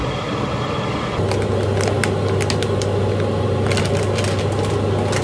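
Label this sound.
machine hum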